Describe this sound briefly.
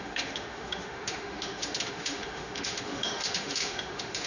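Scattered light clicks and taps of small ceramic bowls and fingernails against a foil-lined tray as hands press raw pork slices into the bowls.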